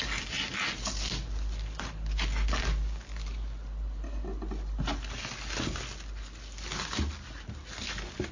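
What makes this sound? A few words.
plastic wrap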